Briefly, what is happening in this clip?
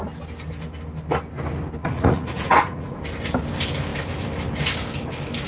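Handling noise from a camera being moved and set in place.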